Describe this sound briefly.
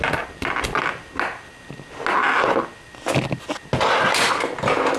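Handling noise of plugs and cables being fitted together on a desk: scattered clicks and knocks.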